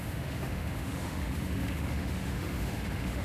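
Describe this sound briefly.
Steady low rumble of a bicycle on the move: wind on the microphone and tyres rolling on an asphalt path, with a few faint ticks.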